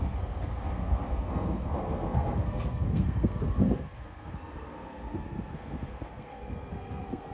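Running noise inside the motor car (MoHa E230) of a JR East E231 series 0 commuter train, which has Mitsubishi IGBT-VVVF traction equipment, travelling at speed. A loud rail rumble carries a faint steady whine above it, and the whole sound drops markedly about four seconds in.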